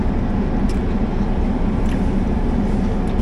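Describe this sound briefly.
Steady low hum inside a parked car's cabin, with scattered faint clicks of someone chewing a crispy fried chicken sandwich.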